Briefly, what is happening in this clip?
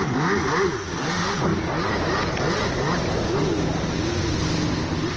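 Jet ski engine running under way, its pitch wavering rapidly up and down over a steady rushing noise.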